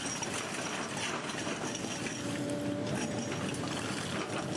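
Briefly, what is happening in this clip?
Excavator-mounted hydraulic drum cutter grinding into cracked rock: a dense, continuous clatter of its picks chipping stone over the excavator's running engine.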